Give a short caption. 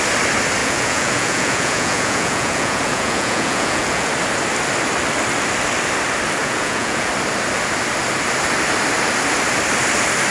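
Ocean surf breaking and washing up a sandy beach: a steady rush of white water.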